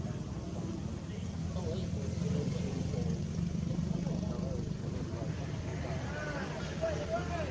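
Indistinct voices over a steady low hum, with a few short rising-and-falling calls late on, the loudest a little after six and a half seconds in.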